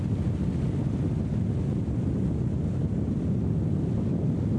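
Steady wind buffeting the microphone, with water rushing past a small boat under way.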